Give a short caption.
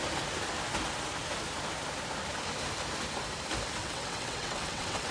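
Machine-harvested grapes, wet with juice, pour in a steady rush from a tipping trailer into a stainless-steel receiving hopper.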